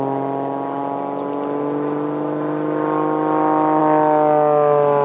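Aerobatic plane's piston engine and propeller droning steadily. The pitch rises slowly, then falls a little near the end, and it is loudest about four and a half seconds in.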